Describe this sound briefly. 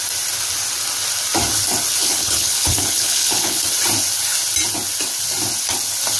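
Chopped onion frying in hot oil in a nonstick kadhai: a steady sizzling hiss with occasional sharp pops.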